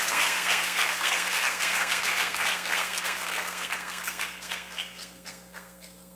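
Congregation applauding, many hands clapping together, thinning out and dying away about four and a half to five and a half seconds in.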